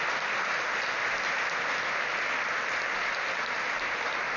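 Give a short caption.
Large audience in a hall applauding, a steady wash of many hands clapping at a talk's close.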